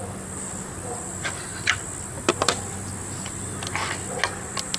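A few sharp metallic clicks from the FX Dreamline PCP air rifle's action being cycled and handled, four in all, spread from about two seconds in to near the end, over a faint steady insect buzz.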